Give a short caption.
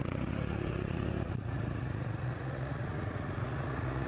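Yamaha ATV engine running loudly under throttle.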